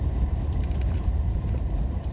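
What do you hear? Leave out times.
Steady low rumble of a Talbot Talisman motorhome driving on the road, with engine and road noise heard from inside the cab.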